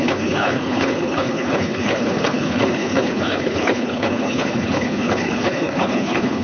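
Powwow drum beating a steady rhythm, about three strokes a second, under a dense jingling rattle from the dancers' leg bells, with the drum group's singing blended in.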